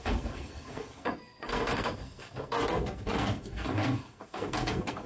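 A run of irregular knocks and clunks, several in quick succession, starting a little under two seconds in.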